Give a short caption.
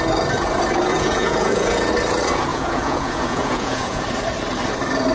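270 cc go-kart engine running hard under load, heard from the driver's seat, its note rising and falling over and over.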